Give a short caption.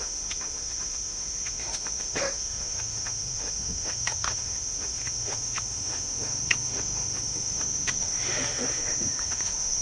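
Insects chirring in one steady high-pitched drone, with slurping of noodles and scattered clicks of chopsticks and spoons against steel bowls.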